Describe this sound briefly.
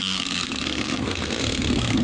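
KTM dirt bike engine revving up and down through repeated throttle changes on a rough trail.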